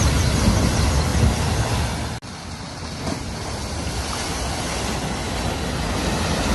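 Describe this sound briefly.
Cars driving through deep floodwater at a ford, water splashing and surging off the wheels over the rumble of the engines, swelling as each car ploughs through. The sound breaks off abruptly a few times where one clip cuts to the next.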